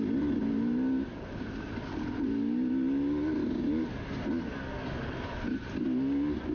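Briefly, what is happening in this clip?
Two-stroke enduro dirt bike engine revving up and down as it is ridden, its pitch rising and falling over and over with the throttle, with brief drops as it is backed off.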